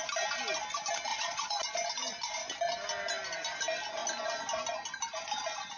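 Many sheep bells clanking together in an irregular, continuous jangle, with a few low bleats from the flock.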